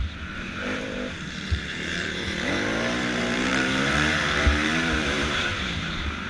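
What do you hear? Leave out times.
Motocross dirt bike engine revving up and down repeatedly as the rider accelerates, shifts and backs off round the track, heard close from the onboard camera. Frequent low thumps and knocks run under it.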